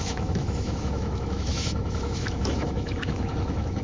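A boat motor running steadily: an even low rumble, with a few faint knocks about halfway through.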